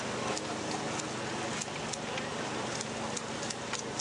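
Busy night-market ambience: a constant crackling hiss studded with many sharp clicks.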